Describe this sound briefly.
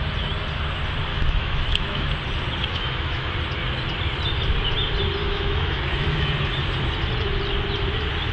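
Steady low rumbling outdoor noise with no single clear source.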